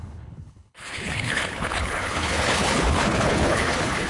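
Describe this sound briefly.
Rushing, splashing water.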